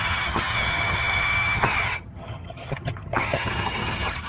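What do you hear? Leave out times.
Cordless drill driving screws into wooden lumber in about four runs. Each run spins up to a steady whine and stops, with short pauses between.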